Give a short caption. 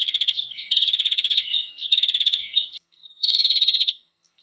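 Bird-lure recording of prenjak lumut calls, very loud.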